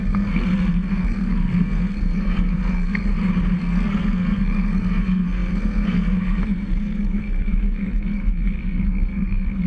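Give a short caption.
Steady riding noise from a recumbent trike rolling on a concrete trail.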